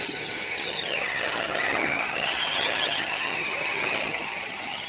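Radio-controlled model racing cars running on a dirt track, their motors whining high, the pitch dipping and rising again as they slow and speed up.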